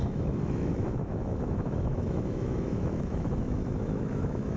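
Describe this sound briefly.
Motorbike riding along a street: steady engine and road noise with heavy wind buffeting the microphone.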